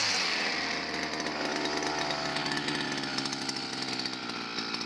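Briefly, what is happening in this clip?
Straus (Goodluck GL 4300) two-stroke brush cutter engine running at high revs while cutting grass.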